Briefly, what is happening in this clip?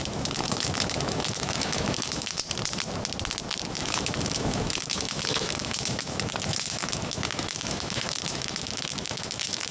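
Wood campfire burning, crackling steadily with a dense run of sharp pops.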